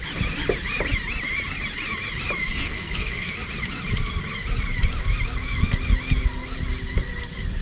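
Baitcasting reel being cranked to bring in a largemouth bass hooked on a spinner, with a wavering high whine throughout. Wind rumbles on the microphone underneath.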